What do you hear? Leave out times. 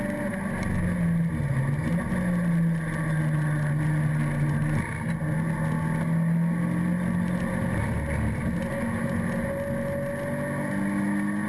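Alfa Romeo 155 race car's engine running hard at high revs, heard from inside the stripped cabin, its pitch mostly held steady with a few short rises and one dip as the driver changes gear and brakes for corners.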